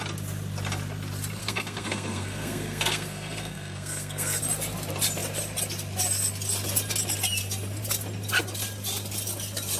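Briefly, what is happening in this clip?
Remote-control toy excavator working in soil: a steady low electric motor hum with frequent small clicks and rattles as the arm and bucket move.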